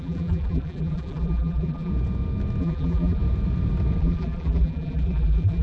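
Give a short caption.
Cabin noise inside an Embraer 195 airliner: a steady, heavy low rumble with a few thin, steady whine tones from its GE CF34 turbofan engines.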